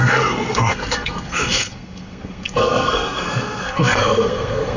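Close-miked mukbang eating sounds: a man chewing and smacking spicy fried chicken, with low voiced grunts and wet mouth clicks in the first second. A brief lull about two seconds in, then more eating noise.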